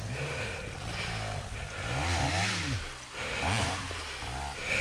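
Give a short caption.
Dirt bike engine of a 300 cc enduro motorcycle revving in repeated short bursts as it fights over rocks.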